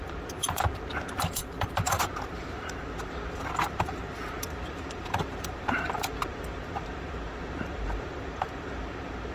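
Small steel parts of an antique boot pistol's lock clicking and clinking against the jaws of locking pliers as the lock is worked back together against its strong mainspring: a quick run of sharp clicks about a second in, then scattered single clicks.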